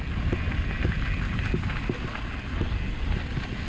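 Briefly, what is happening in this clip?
Mountain bike riding fast down a dirt singletrack: wind buffeting the microphone in rising and falling gusts, tyres rolling over dirt and rocks, and frequent sharp clicks and rattles from the bike jolting over bumps.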